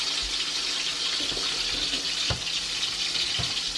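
Seasoned chicken pieces browning in hot oil in an aluminium pot: a steady sizzle, with a couple of light utensil clicks in the second half.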